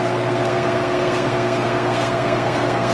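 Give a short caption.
Steady mechanical hum with two steady tones, under a few faint light ticks as a thin wire is worked through a small copper-pipe ferrule on paracord.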